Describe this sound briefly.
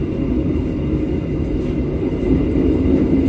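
Gayabaru Malam Selatan passenger train running over the rails, heard from the back of its rear coach: a steady rumble of wheels on track with scattered light clicks.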